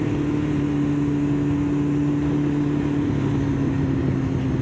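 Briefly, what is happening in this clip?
Kawasaki sportbike's inline-four engine heard from the rider's seat, running at road speed under rising and easing throttle. Its pitch climbs slowly and dips back a few times, over a steady rush of wind and road noise.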